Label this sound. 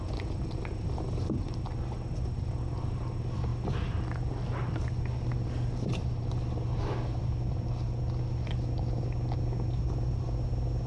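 cat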